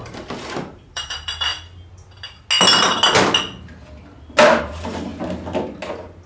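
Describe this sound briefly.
Glass bottles clinking and clattering against each other, a string of sharp knocks, some with a short glassy ring.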